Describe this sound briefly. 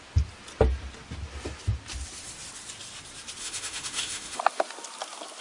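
Metal F-clamps being handled and set down on a wooden workbench, a string of separate clicks and knocks.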